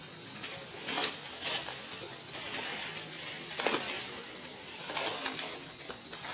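A steady high-pitched insect chorus, with a few faint crackles of dry leaf litter being handled, the sharpest about three and a half seconds in.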